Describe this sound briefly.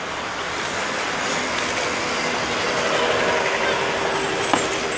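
Steady road-traffic noise in the open air.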